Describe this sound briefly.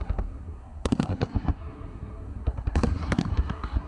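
Starmine fireworks barrage.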